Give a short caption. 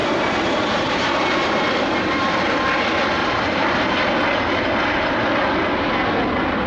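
Boeing 777's twin jet engines at takeoff power as the airliner climbs away.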